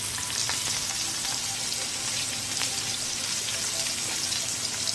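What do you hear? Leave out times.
Small masala-marinated fish shallow-frying in a thin layer of oil on a flat iron tawa.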